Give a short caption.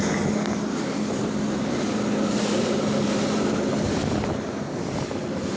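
Jet ski engine running at steady speed while towing a banana boat, a constant drone holding one pitch, with wind on the microphone and water rushing past the hull.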